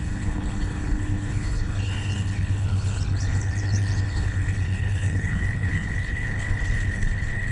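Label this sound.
frog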